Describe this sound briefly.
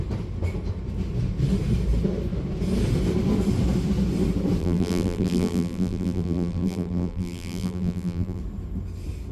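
A Class 465 Networker electric multiple unit heard from inside the passenger saloon while running: a steady low rumble with scattered clicks from the wheels on the track.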